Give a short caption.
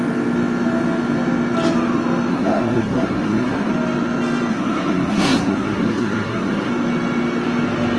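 A steady low machine hum at an unchanging pitch.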